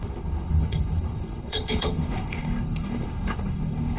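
Small wooden parts clicking and knocking together as they are handled, with three sharp clicks in quick succession about two seconds in, over a faint low hum.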